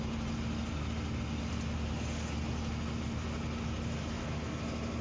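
Cab interior of a 1988 Mitsubishi Fuso diesel truck cruising on the highway: steady engine drone with a constant hum and road noise.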